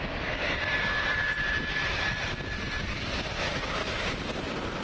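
Twin-engine jet airliner flying low overhead with its landing gear down on approach: a steady, loud jet engine noise, with a thin high whine through the first few seconds.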